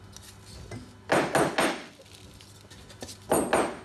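A timber workpiece knocked hard against the morticer, rapped about three times in quick succession, then again two or three times near the end, shaking the waste chips out of a freshly cut mortise.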